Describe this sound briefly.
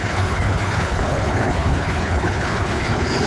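Road traffic going by on a highway.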